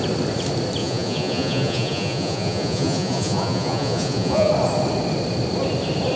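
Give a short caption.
Woodland ambience: a steady high, thin insect-like drone.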